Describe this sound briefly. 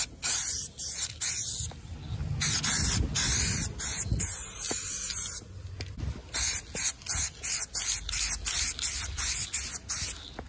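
Aerosol spray-paint can hissing in many short bursts.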